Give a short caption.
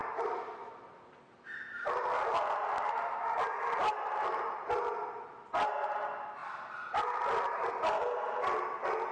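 Dogs barking and yipping over and over, the barks echoing in a hard-walled room. The din comes in loud spells that start suddenly and fade away, several times over.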